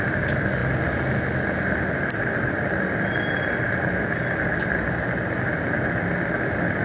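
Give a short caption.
Steady hiss of a dental surgical suction tip drawing air in the patient's mouth.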